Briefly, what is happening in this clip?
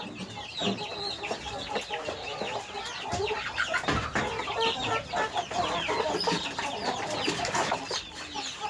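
A flock of domestic chickens clucking continuously, many short calls overlapping, with a few sharp taps scattered through.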